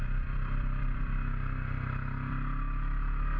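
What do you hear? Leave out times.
Ducati motorcycle engine running under way at road speed, its pitch stepping up and down as the throttle is rolled on and off through the curves, with steady wind rush over the bike.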